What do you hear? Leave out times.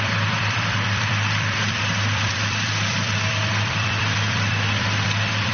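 Heavy diesel engines of forestry mulching machines, a tracked Fecon Bull Hog-type mulcher and a Doosan excavator carrying a mulcher head, running steadily under load with a constant drone and mechanical noise.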